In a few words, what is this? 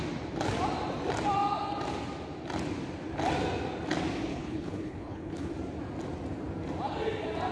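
marching footsteps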